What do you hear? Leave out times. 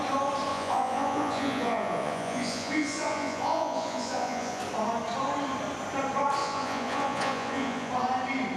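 A pack of 1/10 scale electric RC race cars running on a carpet track.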